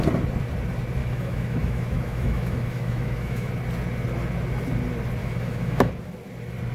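Steady low machine hum with a few knocks, the loudest a single sharp knock about five and a half seconds in.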